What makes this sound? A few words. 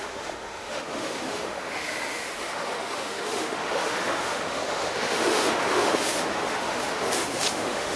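surf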